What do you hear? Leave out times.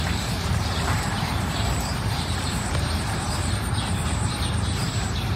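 Steady outdoor background: a low rumble.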